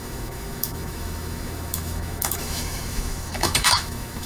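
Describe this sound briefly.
Computer keyboard typing and mouse clicks: scattered single clicks.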